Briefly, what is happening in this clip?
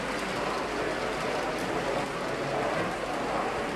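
H0-scale model trains running steadily along the layout's track, an even mechanical rattle of small wheels and motors.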